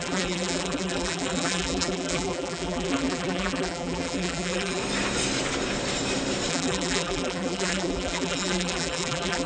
Av. Samuel Martins - Vila Arens II, Jundiaí - SP, 13202-251, Brasil - Dish washing at home
Dish washing on a sunday afternoon, quietly and alone at home. Water sound, sink sound, plates, silverware being handled and scrubbed, humming of the refrigerator, a little bit of footsteps towards the end. Recorded with Zoom H5 XYH-5 capsules.